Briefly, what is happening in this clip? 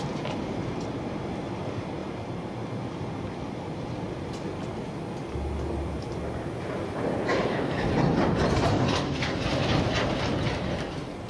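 Freight wagons of an aggregate train rolling past at speed.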